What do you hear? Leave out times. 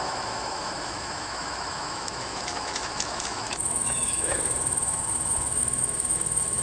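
Insects singing in a steady, high-pitched chorus.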